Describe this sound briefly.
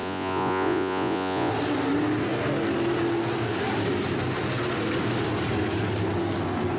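Dirt-track modified race cars' V8 engines running around the track in a steady mixed drone.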